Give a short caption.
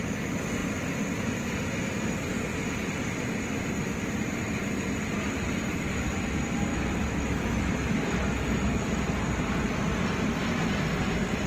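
Airbus A330neo's twin Rolls-Royce Trent 7000 turbofans heard from the ground as the airliner passes overhead.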